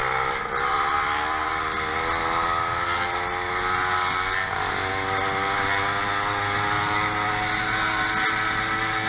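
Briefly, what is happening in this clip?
Motorized bicycle's small engine running under way.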